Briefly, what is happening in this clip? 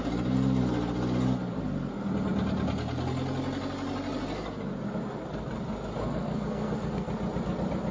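Truck engine under heavy load, revving up and falling back again and again as the truck churns through deep mud.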